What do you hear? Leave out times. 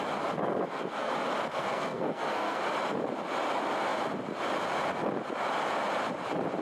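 Steady rush of wind buffeting the microphone and wheels running on the rails, heard from the open-sided viewing carriage of a moving passenger train, with sharp clacks every so often.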